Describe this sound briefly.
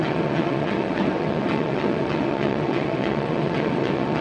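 A heavy vehicle rumbling past with a rapid, regular clatter.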